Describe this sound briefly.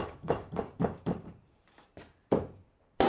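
Hammer nailing a wooden header into a stud wall frame.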